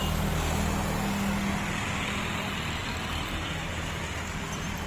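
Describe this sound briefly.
Street traffic.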